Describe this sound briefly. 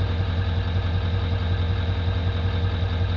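LML Duramax 6.6-litre V8 turbodiesel idling steadily while the freshly refilled, still-cold Allison transmission fluid circulates through the new filter.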